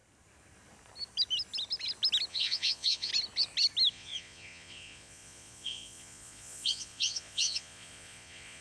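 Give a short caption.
White-collared swift (Streptoprocne zonaris) calling. First come bursts of rapid, high chattering calls over a faint background hiss.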